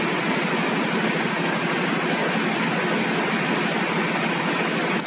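Deutz 620-series V12 stationary engine running steadily, a loud, dense sound with a fast, even pulse.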